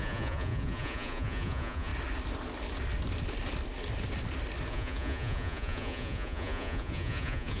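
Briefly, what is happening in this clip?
Wind buffeting the microphone of a handlebar-mounted action camera on a mountain bike rolling over a dirt track, with tyre hiss and scattered knocks from bumps.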